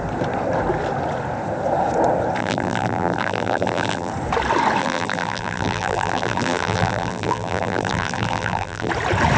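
Water splashing and sloshing against a half-deflated inflatable PVC boat riding low and swamping, with paddle strokes in the water.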